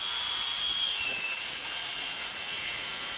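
Circular saw cutting through a bamboo lazy Susan board: a steady high whine whose pitch dips slightly about half a second in.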